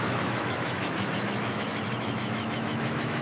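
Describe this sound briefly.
Steady outdoor background of distant road traffic.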